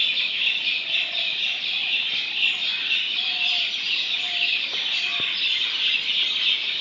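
Many small birds chirping together in a steady, dense, high twittering chorus, with a few short, fainter lower calls now and then.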